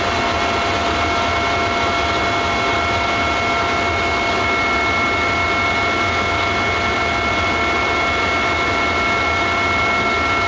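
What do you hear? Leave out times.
Helicopter in steady flight, heard from inside the cabin: a constant loud drone of engine and rotor, with a steady whine at several pitches on top that does not change.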